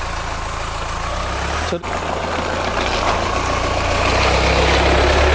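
A Mahindra Thar's engine runs at low revs as it crawls along a muddy, waterlogged track. Its steady low note grows louder as it comes close.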